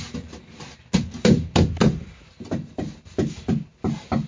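A run of dull knocks and taps on wood, irregular, about two to three a second, starting about a second in.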